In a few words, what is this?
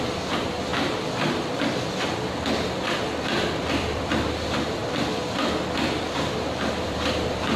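treadmill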